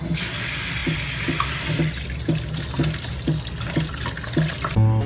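Kitchen tap running, its stream splashing over a whole fish held above a plastic bowl in a steel sink as the fish is rinsed after scaling. The water cuts off suddenly near the end.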